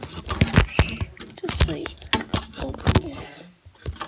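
Handling noise from a phone being moved and propped into place: irregular loud knocks and clicks with rubbing and scraping against the microphone.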